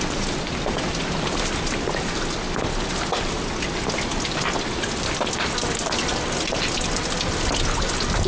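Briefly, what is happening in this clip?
Water dripping and trickling off a mossy rock face into a small pool: many separate drops over a steady hiss of running water.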